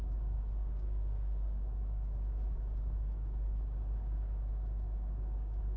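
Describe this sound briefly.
Heavy truck's diesel engine and road noise while driving.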